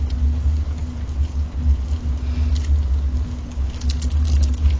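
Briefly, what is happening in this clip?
A steady low rumble with a faint constant hum, under light crinkling and squishing of plastic sauce sachets being squeezed out into a pot of noodles, a few soft ticks scattered through.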